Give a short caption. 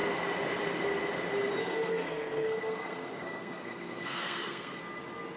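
São Paulo Metro Line 1 train braking into the platform: a loud rumble of wheels that fades as it slows, with a steady high whine through the braking and a brief squeal of the wheels as it comes to a stop.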